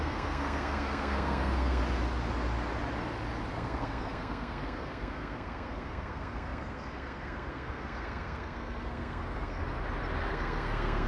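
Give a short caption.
Road traffic going by.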